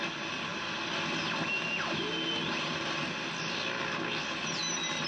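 BC-474 receiver's speaker playing the 80-metre ham band in CW mode: a wash of band noise and static with garbled sideband stations and beat whistles that slide and step in pitch. It comes up suddenly at the start as the volume is turned up.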